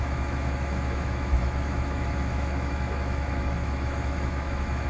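Steady low hum with an even hiss of background noise.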